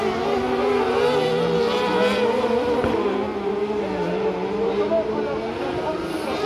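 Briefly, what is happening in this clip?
Kart cross buggy engines running at race speed, their pitch rising and falling continuously as the karts accelerate and lift around the dirt track.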